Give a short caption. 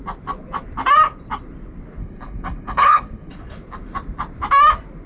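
Domestic chickens clucking.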